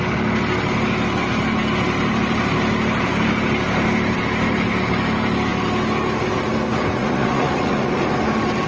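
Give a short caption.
New Holland 3510 tractor's three-cylinder diesel engine running steadily under load as it drives a 10-foot Shaktiman rotavator tilling soil; it runs easily, without labouring.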